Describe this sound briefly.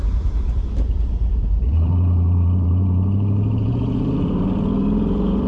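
1968 Dodge Charger's 383 big-block V8 pulling away.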